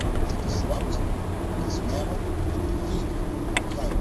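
Inside a moving car: a steady low rumble of tyres and engine on the road, with a voice talking faintly underneath and a couple of light clicks.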